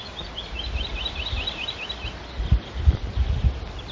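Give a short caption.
Songbirds singing faintly.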